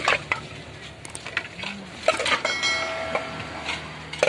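A metal utensil scraping and clinking against a metal mixing bowl as minced-meat larb is stirred and scraped out onto a plate, with scattered sharp clicks and a brief ringing tone about three seconds in.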